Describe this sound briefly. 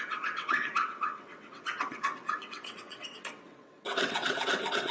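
Jeweler's piercing saw cutting inside the petals of a small sheet-metal flower held on a wooden bench pin.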